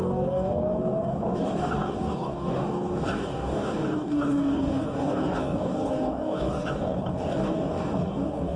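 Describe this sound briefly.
NABI 45C-LFW transit bus under way, heard from inside: its Cummins Westport ISL G natural-gas engine and Allison B400R automatic transmission whine, rising in pitch as the bus gathers speed.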